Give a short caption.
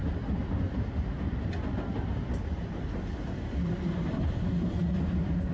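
Eizan Electric Railway train running, heard from inside the front of the car: a steady low rumble from the wheels and running gear, with a few sharp clicks along the way.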